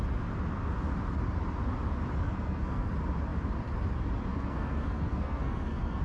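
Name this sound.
ambient rumble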